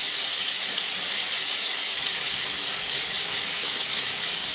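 Bitter gourd and tomato pieces sizzling as they fry in a pan: a steady, even hiss.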